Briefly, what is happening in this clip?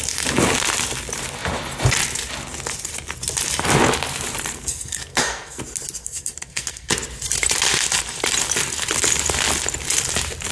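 Blocks of Picsil gym chalk (magnesium carbonate) crushed and crumbled between the fingers: a dense, irregular run of crisp crunches and crackles, with dry powdery rustling between them.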